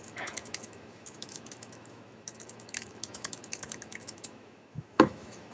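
Typing on a computer keyboard: an irregular run of quick key clicks, with one louder key strike near the end.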